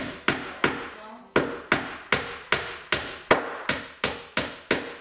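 Hammer nailing the layered wooden boards of a countertop together: about fifteen steady blows, roughly three a second, with a short pause a little over a second in.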